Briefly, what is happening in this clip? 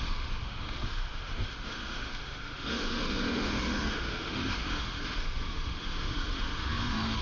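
Off-road rally motorcycle engine under way on a gravel trail.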